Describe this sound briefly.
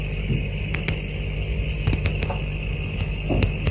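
Steady low hum and hiss of running aquarium equipment, with a scattered handful of faint short clicks and ticks.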